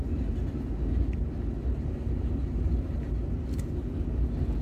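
A car driving, heard from inside the cabin: a steady low rumble of engine and road noise with a faint steady hum. There is a faint tick about three and a half seconds in.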